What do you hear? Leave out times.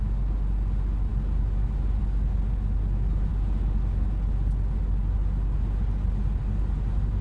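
Steady low drone of a vehicle cruising on a highway, engine and tyre noise heard from inside the cabin.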